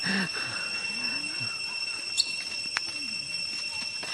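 A steady high-pitched whine of two tones throughout, with faint low voices murmuring now and then. A short high chirp comes about two and a half seconds in, and two sharp clicks near the end.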